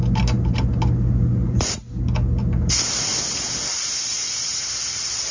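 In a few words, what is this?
air release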